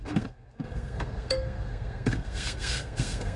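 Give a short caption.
Clicks and knocks of a built-in cabinet panel being pulled out on its slides and handled.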